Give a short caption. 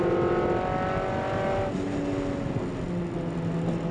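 Mazda MX-5 NC's 2.5-litre engine heard from inside the cabin, climbing in pitch under full throttle several times, with the revs dropping at each shift or lift, and a rougher stretch of road and tyre noise while it slows for a corner.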